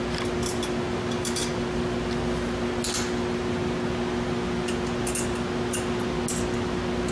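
Light metallic clicks and clinks as load-wire ring terminals are handled and fitted onto a load bank's resistor terminal studs, a few scattered taps with the sharpest about two and a half seconds in, over a steady background hum.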